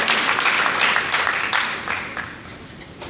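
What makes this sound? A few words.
applause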